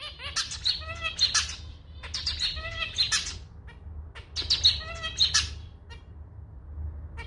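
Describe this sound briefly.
Male zebra finch singing in rhythmic phrases of nasal notes that sound like a small, slightly out-of-tune clarinet. After a brief silence it sings five phrases.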